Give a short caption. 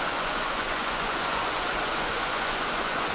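Waterfall rushing.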